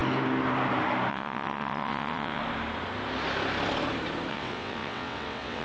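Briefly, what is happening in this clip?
Supercars accelerating away one after another, the first the McLaren 675LT's twin-turbo V8, each engine note climbing and dropping back at the upshifts.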